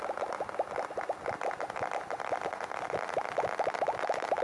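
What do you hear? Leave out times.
Rapid tapping of fingertips and nails on a round white disc close to the microphone: a fast, continuous flurry of taps that swells and eases.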